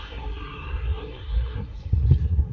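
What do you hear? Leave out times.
Red deer stags roaring in the rut, a stag's first line of defence of his harem: about seven drawn-out roars, some fainter than others. Wind rumbles low on the microphone.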